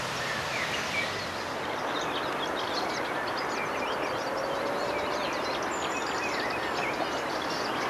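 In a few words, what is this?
bird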